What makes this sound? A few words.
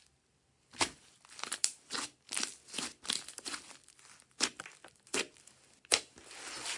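slime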